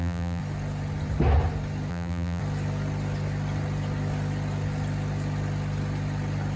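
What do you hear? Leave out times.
Aquarium air pump running, a steady low hum under faint bubbling water.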